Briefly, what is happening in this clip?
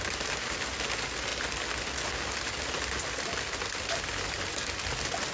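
Steady rain pattering on clear corrugated roof panels, a constant hiss dotted with many small drop taps.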